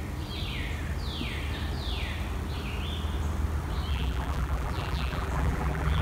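Dry-erase marker squeaking across a whiteboard in a run of short strokes, about two a second, each a brief falling squeak, as words are written. Birds chirp faintly over a low steady outdoor hum.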